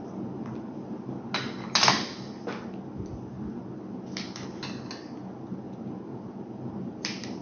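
Scissors snipping away excess acrylic double-sided tape on the back of a resin bird decoration: a few short cuts and rustles of the tape, the loudest about one and a half seconds in, over a faint steady room hum.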